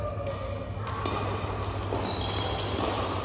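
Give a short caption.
Badminton doubles rally: rackets striking the shuttlecock and footwork on the court, with short high squeaks from shoes on the floor.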